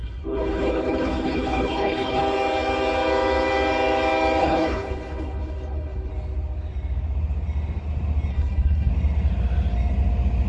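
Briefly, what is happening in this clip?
CSX diesel freight locomotive's multi-note air horn sounding the grade-crossing signal of long, long, short, long, over the low rumble of the approaching train.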